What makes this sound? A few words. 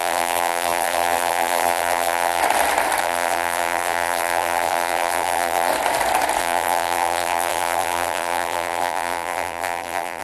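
audience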